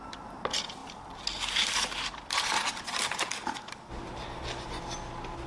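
A sheet of paper crinkling and tearing in a quick run of short rustles over about three seconds, then a faint steady hum.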